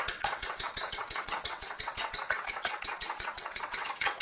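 Two eggs being beaten by hand in a ceramic bowl: the utensil clicks against the bowl in a quick, even rhythm of about eight strokes a second.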